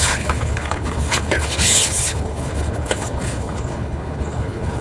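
Rustling and a few light clicks from an angler handling his pole and tackle, the loudest a brief hissing rustle about two seconds in, over a low steady rumble.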